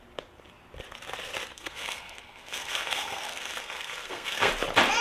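Crinkling and rustling from handling a new pink mini satchel bag and its strap, with a few light clicks. A woman starts to speak near the end.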